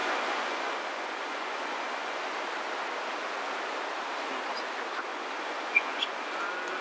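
Steady, even rushing of air as the Robinson R22's main rotor coasts down after engine shutdown, slowing under the rotor brake. The sound cuts out abruptly near the end.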